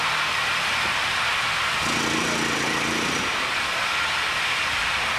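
Steady construction-site machine noise: a continuous hiss, with a motor's hum coming in for about a second and a half around halfway.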